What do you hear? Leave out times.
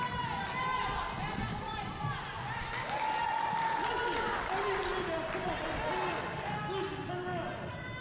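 Basketball game sounds in an echoing gym: the ball dribbling on the hardwood floor under players' and spectators' voices.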